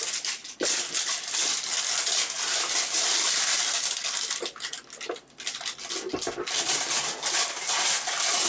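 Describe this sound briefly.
Plastic cover crinkling and rustling loudly as it is cut and pulled off a plastic drawer cabinet, on and off with short pauses.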